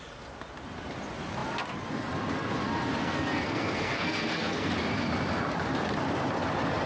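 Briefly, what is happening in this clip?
A few small clicks and knocks.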